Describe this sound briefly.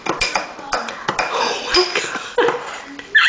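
Metal spoon stirring a thick mix of marshmallow root powder and hot water in a glass cup, clinking irregularly against the glass.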